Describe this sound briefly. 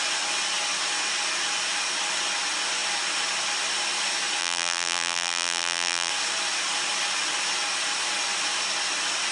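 KRAIS PanelMill-PF tube milling machine running steadily, its motor turning a head with three carbide inserts as it mills Inconel cladding off a 2.5-inch boiler tube. An even, unbroken whirring with a few steady tones.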